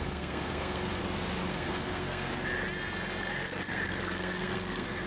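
A boat engine running steadily on open water. From about two seconds in, high, quick chirping bird calls sound over it.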